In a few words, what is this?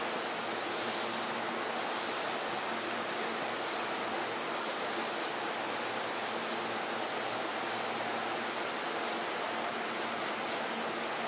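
train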